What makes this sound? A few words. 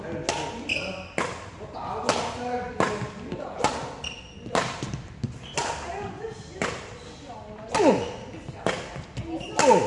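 badminton racket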